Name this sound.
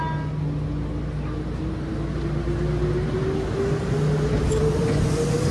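train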